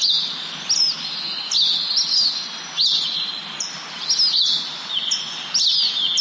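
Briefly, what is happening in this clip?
Birds chirping.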